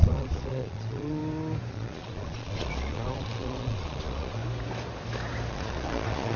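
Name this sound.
waves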